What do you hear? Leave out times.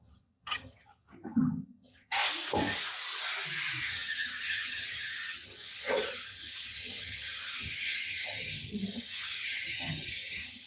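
Light taps and clicks of plastering tools on the steps.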